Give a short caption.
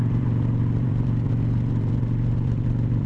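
2004 Harley-Davidson Dyna Wide Glide's Twin Cam 88 V-twin running steadily at highway cruising speed, a constant low drone, with wind and road noise rushing past.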